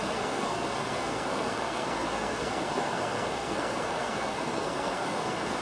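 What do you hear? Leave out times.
Shallow river rushing steadily over its rocky bed, an even, unbroken wash of water.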